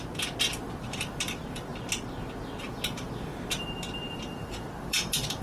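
Small metal clicks and ticks as a nut is started by hand onto a bolt holding a foot bracket to a portable generator's steel frame. The clicks come in scattered clusters and are busiest near the end.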